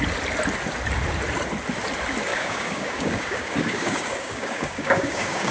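Water washing along a sailboat's hull, with wind on the microphone, a steady moderate noise. There are a couple of faint knocks near the end.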